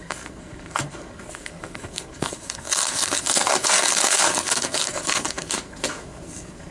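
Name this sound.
card wrapper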